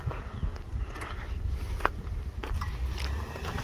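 Snow crunching in quick, irregular crackles over a low, steady rumble.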